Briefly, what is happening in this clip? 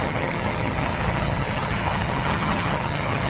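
Diesel engine of a Plasser & Theurer Unimat 08-275 track tamping machine running steadily with a deep constant hum.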